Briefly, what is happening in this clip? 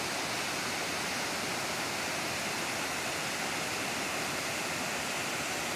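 River water rushing steadily over a series of rocky waterfall cascades and rapids.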